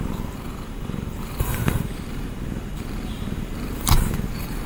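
Mother cat purring quietly and steadily while her newborn kittens nurse, with one sharp click about four seconds in.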